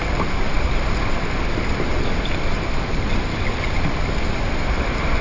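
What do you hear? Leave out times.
Water splashing and lapping along a sea kayak's hull as it is paddled.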